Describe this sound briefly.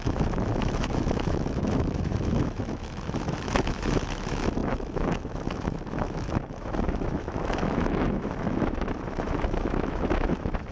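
Loud, steady wind buffeting on the camera microphone from the rush of air on a fast bicycle descent.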